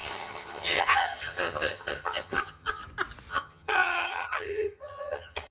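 A person laughing hard in repeated bursts, with one long, high laugh that bends up and down about four seconds in; it cuts off abruptly just before the end.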